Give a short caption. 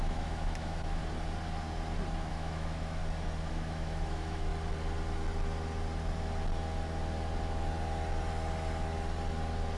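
Steady drone of a light aircraft's single piston engine and propeller in cruise flight, heard inside the cabin: a deep, even hum.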